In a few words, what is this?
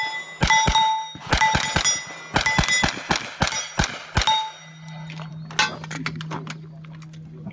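gunshot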